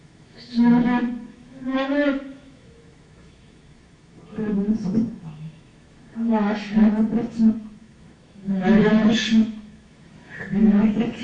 "sny po europu" (dreams of Europe) by sergiy petlyuk
27 August 2009, ~17:00